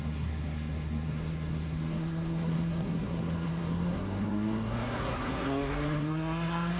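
Honda K24 four-cylinder engine in an EK Civic at full throttle on a chassis dyno during a power run. It holds a steady pitch at first, then about a third of the way in the revs start climbing smoothly and continuously toward 8,000 rpm.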